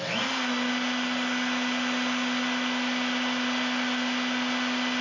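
CNC trim router motor switched on from the controller, spinning up in under half a second and then running at a steady pitch with an even whine and hiss.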